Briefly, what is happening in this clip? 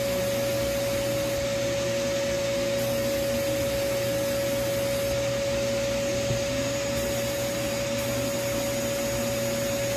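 Sandblast cabinet running for glass etching: a steady loud hiss of air and abrasive with a constant whine from the cabinet's dust-collector blower.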